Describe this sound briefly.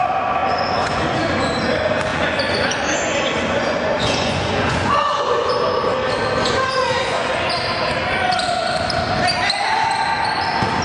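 Indoor basketball game on a hardwood gym floor: a basketball dribbled and bounced, sneakers squeaking in many short squeals, and players calling out, all echoing in the large gym.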